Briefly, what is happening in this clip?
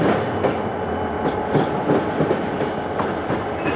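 No. 7369 diesel locomotive moving slowly through a rail yard: a steady engine and running noise.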